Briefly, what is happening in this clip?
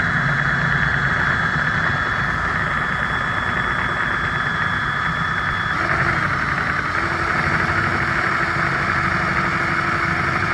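Bauer cordless right-angle drill on its high speed, spinning a kayak propeller shaft.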